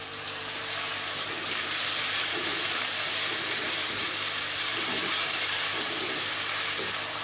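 Diced raw potatoes sizzling in hot oil in a nonstick kadhai as they are stirred with a silicone spatula. The sizzle grows louder about a second in and eases a little near the end.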